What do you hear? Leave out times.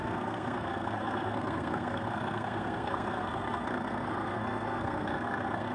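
Freightliner Cascadia's heavy-duty diesel engine idling steadily, heard up close in the open engine bay.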